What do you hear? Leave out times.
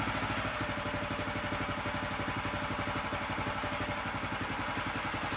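Harbor Freight Predator 212cc single-cylinder four-stroke engine running steadily through its stock muffler.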